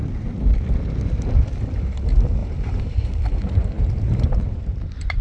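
Gusty wind rumbling on the microphone, with scattered light clicks of a short-handled hoe scraping and chopping into stony soil and a couple of sharper knocks near the end.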